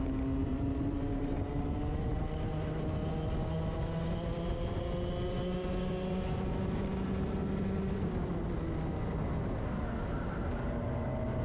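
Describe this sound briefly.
Two-stroke racing kart engine at race pace.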